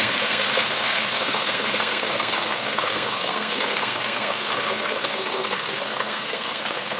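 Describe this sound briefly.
1980s Eljer urinal flushed by an older Auto-Flush sensor flushometer, triggered by a hand at the sensor: a pretty powerful rush of water that starts suddenly and slowly dies away as the bowl drains.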